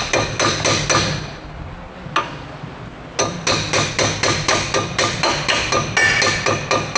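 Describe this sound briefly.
Hammer tapping on steel to seat a new CV axle shaft in a Saab 9-5, each blow ringing. A quick run of taps, one lone tap.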